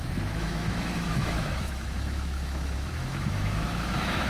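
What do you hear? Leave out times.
Toyota 80 Series LandCruiser engine idling.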